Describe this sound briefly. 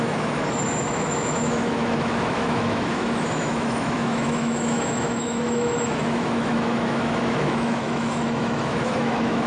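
Steady hum of a busy Shinkansen station platform beside a standing N700-series bullet train.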